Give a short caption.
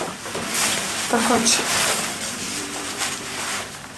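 A jacket's fabric rustling and swishing in irregular bouts as it is pulled on and adjusted, with faint voices in the background.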